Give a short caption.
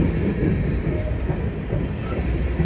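Freight train hopper cars rolling past close by: steel wheels running on the rails in a steady low noise.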